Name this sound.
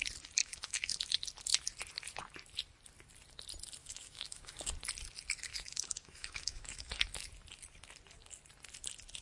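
cat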